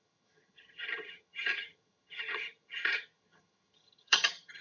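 Workpieces being handled on a table saw's metal top: four short scraping strokes about half a second apart, then a sharp click near the end.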